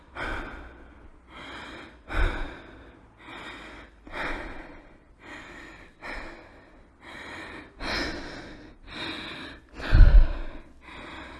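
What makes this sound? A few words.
breathing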